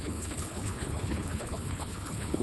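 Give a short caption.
Several guinea pigs munching fresh grass: a steady, dense crackle of many small chewing and nibbling sounds with blades rustling.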